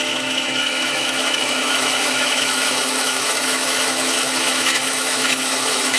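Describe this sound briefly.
Drill press with a freshly sharpened twist drill cutting into a steel bar: steady motor hum under the noise of the bit cutting metal.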